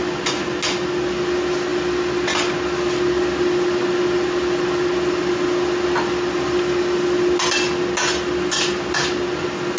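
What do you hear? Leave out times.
Kitchen work: clusters of sharp knocks and clinks from utensils and cookware, heard over a steady machine hum.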